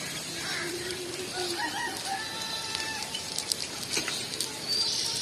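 A rooster crowing faintly: one multi-step crow starting about one and a half seconds in and ending on a long held note. A few faint clicks follow later.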